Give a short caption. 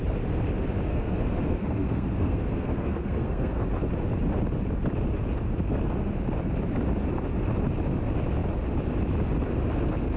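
Wind rushing over a camera mounted outside a moving car, over a steady rumble of road and engine noise.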